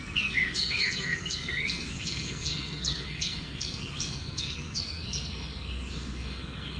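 A small songbird chirping. A few soft wavering notes open it, then comes a quick, even run of short high chirps, each falling in pitch, about three a second, over a faint low background hum.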